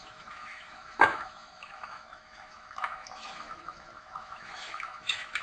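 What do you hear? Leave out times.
A metal spoon clinking and scraping against a metal cooking pot as thick liver curry is scooped out onto a plate.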